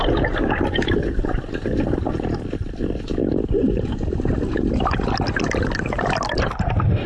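Underwater water noise picked up by a submerged camera: a steady sloshing, bubbling rush with scattered clicks.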